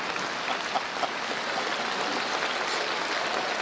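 Audience applauding steadily in response to a joke's punchline.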